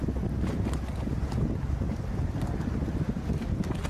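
Wind buffeting the microphone in a steady, loud low rumble, with faint light ticks scattered over it.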